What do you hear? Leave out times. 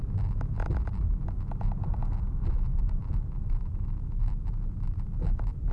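Car driving on city streets, heard from inside the cabin: a steady low rumble of engine and road noise.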